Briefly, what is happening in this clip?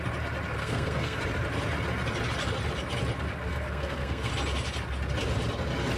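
An old vehicle driving, heard from inside its cabin: a steady low engine and road rumble with constant mechanical rattling of the body and load.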